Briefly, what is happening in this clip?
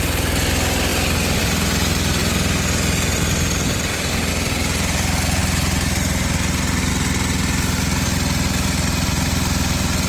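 Yanmar-clone 186F single-cylinder diesel generator engine running loudly at a steady, even speed.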